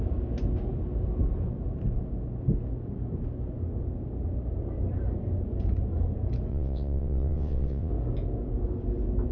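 Steady low rumble of background noise inside a small cabin, with a few light clicks and taps from about five and a half seconds in.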